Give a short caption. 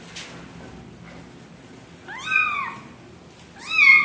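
Newborn kittens mewing.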